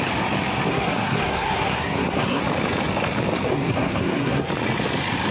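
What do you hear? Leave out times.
Diesel engines of a Massey Ferguson tractor working a front loader and an Eicher tractor, running steadily while sand is loaded into the trolley.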